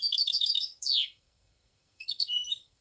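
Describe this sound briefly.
Goldfinch hybrid (mule) singing.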